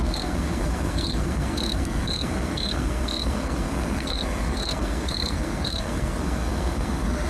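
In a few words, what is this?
cricket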